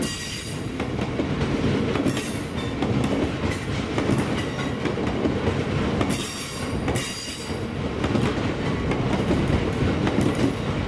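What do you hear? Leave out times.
A train running past on the rails.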